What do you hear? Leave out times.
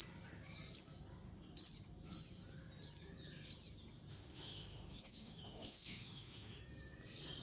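Female white-eye (pleci) calling noisily.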